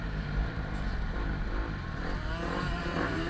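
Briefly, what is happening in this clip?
Motocross bike engine racing, its pitch rising and falling again and again as the throttle is opened and closed, with a steady low rumble underneath.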